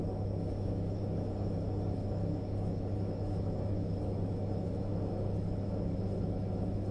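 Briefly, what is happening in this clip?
Steady low hum with a faint high whine.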